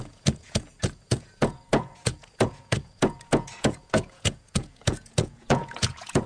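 Wooden pestle pounding garlic in a large wooden mortar: dull wooden thuds in a steady rhythm of about three strokes a second.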